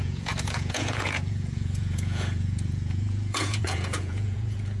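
Multimeter test leads and probes clicking and rattling as they are handled, in two short clusters, about half a second in and again about three and a half seconds in, over a steady low hum.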